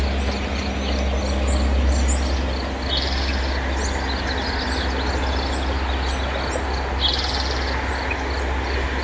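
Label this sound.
bird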